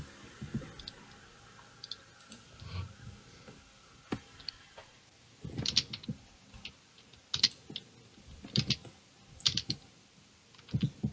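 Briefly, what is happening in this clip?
Computer keyboard typing in short bursts of keystrokes.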